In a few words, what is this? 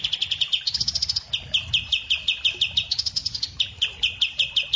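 songbird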